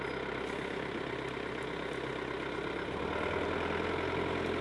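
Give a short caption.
Yanmar compact tractor's diesel engine running while the front-loader grapple handles brush.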